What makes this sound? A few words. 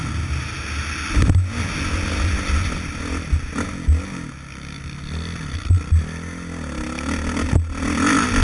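dirt bike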